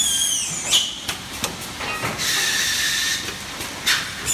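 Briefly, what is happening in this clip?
Blister packaging machine (model DPB-400B) running through its forming and sealing cycle.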